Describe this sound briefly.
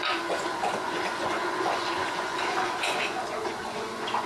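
Golden retriever eating soft food from a glass bowl: irregular licking and chewing clicks, with the muzzle now and then tapping against the glass.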